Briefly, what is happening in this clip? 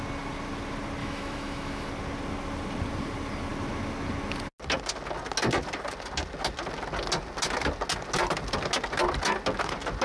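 A steady low rumble with a faint even hum.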